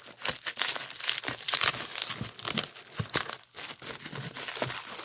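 Bubble wrap crinkling and crackling as a wrapped glass bottle is handled and turned over, in irregular short bursts with a brief lull about three and a half seconds in.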